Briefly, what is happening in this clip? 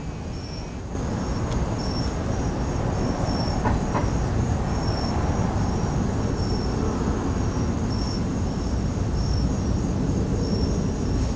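Night insects, crickets, calling.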